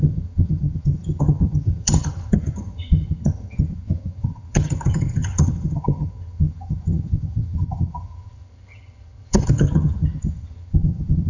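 Typing on a computer keyboard: fast runs of keystroke clicks, stopping for about a second roughly two-thirds of the way through, then starting again.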